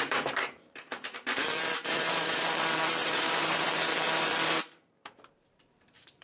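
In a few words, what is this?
drill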